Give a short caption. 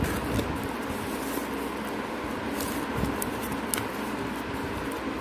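A cardboard box and a plastic bag of slate pencils being handled: scattered crinkles, scrapes and clicks as the cardboard flaps are folded back and the bag is pulled out, over a steady background hum.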